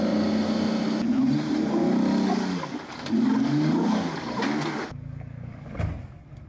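Jeep Wrangler Rubicon engine revving up and down in repeated surges as it crawls up a steep rock ledge. About two-thirds of the way through it switches to a quieter, lower engine rumble.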